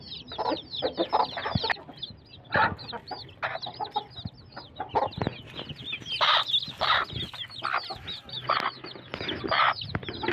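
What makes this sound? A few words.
chicken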